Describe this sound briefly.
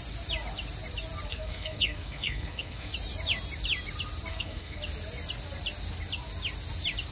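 Night insect chorus: a steady high-pitched cricket trill.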